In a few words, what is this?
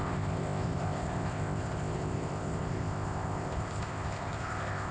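steam locomotive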